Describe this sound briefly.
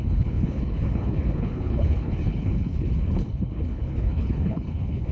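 Container wagons of a TasRail freight train rolling past: a steady, loud rumble of steel wheels on the rails, broken by irregular knocks and clatter.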